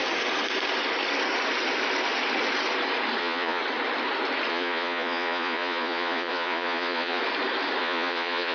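Ground beef sizzling steadily as it fries in a frying pan, with a few light scrapes and taps of a plastic spatula stirring it, about half a second in.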